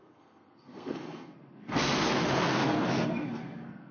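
A sudden, very loud boom about two seconds in that holds for over a second before dying away.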